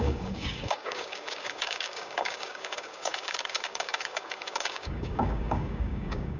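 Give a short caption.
Irregular knocks, clicks and rustles of flat-pack cabinet parts being handled: wooden panels and a lazy Susan tray set down, packaging moved, and small hardware clinking.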